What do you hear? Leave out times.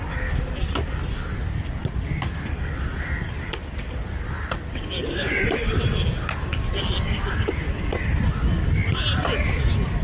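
Football kicks and goalkeeper catches: scattered sharp thuds of the ball being struck and caught, a few of them loud, over a low rumble of wind on the microphone.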